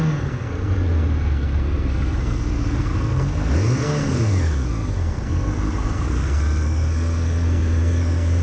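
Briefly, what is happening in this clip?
Suzuki Bandit 600's inline-four engine under way, its pitch rising and dropping several times as the rider accelerates, shifts and slows, with wind rushing over the microphone.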